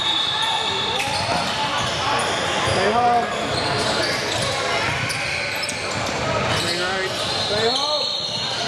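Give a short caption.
Basketball game sound on a hardwood gym court: a basketball bouncing, several short high sneaker squeaks, and players' and onlookers' voices calling out, echoing in the large hall.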